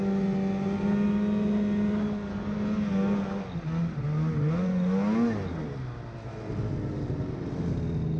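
Arctic Cat mountain snowmobile's two-stroke engine running at steady revs through powder, then wavering and swooping up and down in pitch as the throttle changes. It settles at lower revs and drops off near the end as the sled slows.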